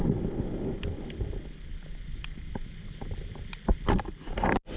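Underwater sound through a submerged camera: a scattered crackle of small clicks over a low rumble, with a sharp knock a little after four seconds in as the pole spear strikes at the fish. The sound cuts out abruptly near the end.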